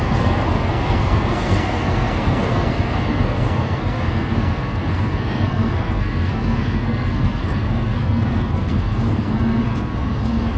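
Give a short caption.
Train running on the elevated brick railway viaduct close overhead: a steady low rumble.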